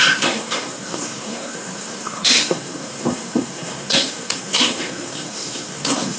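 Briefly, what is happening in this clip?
Irregular short taps and smacks of hands signing in sign language: palms and fingers striking each other and the body, about a dozen sharp clicks.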